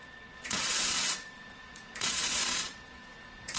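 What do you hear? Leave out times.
Wire-feed welder laying a string of short welds on a steel square-tube frame.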